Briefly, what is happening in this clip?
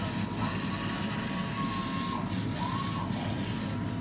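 Fabric laser cutter at work: steady machine noise with short motor whines rising and falling as the cutting head moves along its gantry.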